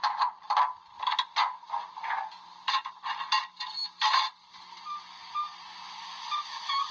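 Sound-equipped model of a New Haven I4 4-6-2 steam locomotive: a run of short, uneven steam-like bursts, then, about four and a half seconds in, a steady hiss that slowly grows louder.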